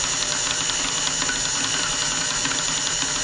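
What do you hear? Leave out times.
Electric drill spinning a stirring rod in a full glass carboy of wine, running steadily with a high whine, to mix in the freshly added F-packs.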